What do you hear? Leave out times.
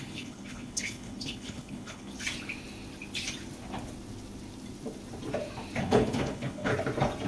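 Scattered short clicks and knocks over a faint steady hum.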